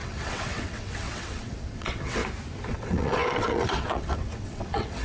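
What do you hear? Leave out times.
Plastic Tenyo magic prop handled on a small table: faint clicks and taps as its pieces are set and moved.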